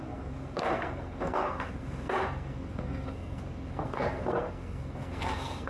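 Plastic housing of a Hyundai pressure washer knocking and clattering as its cover is pulled off and handled: a handful of sharp knocks, the loudest between a half and two and a half seconds in, with a few more near the end.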